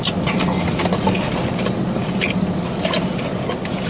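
Chewing and straw-sipping in a quiet car cabin: scattered small clicks and mouth noises over a steady low hum.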